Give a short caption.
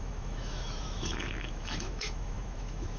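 Small clicks and rustles of handling.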